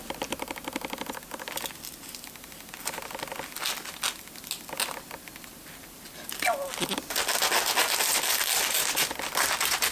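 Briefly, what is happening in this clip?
Kitchen handling sounds: metal tongs and hands setting fillings onto an open baguette, with scattered clicks and rustles.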